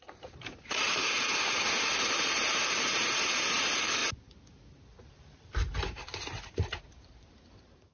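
Hand-pump pressure sprayer misting water: a steady hiss that starts with a click about half a second in and stops suddenly about three seconds later. A couple of soft knocks follow near the end.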